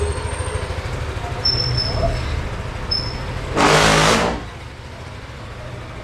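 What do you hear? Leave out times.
Yamaha NMAX 155 scooter's single-cylinder four-stroke engine running at low revs as the scooter is ridden slowly.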